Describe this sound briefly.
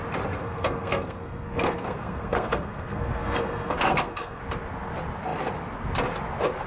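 Hand snips cutting off excess metal flashing: many irregular sharp clicks and snips over a steady hum.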